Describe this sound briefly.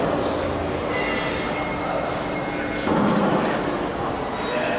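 Elevator-lobby room tone with a steady hum and faint distant voices.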